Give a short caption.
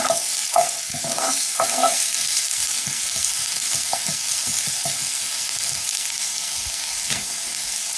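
Chopped onion sizzling in hot oil in a non-stick frying pan, stirred with a wooden spatula that knocks and scrapes against the pan. Two sharp knocks come first.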